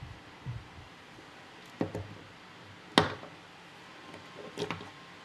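Handling noises: a few soft bumps, then several separate sharp knocks and clicks of hard plastic robot parts against a wooden tabletop, the loudest a little past the middle.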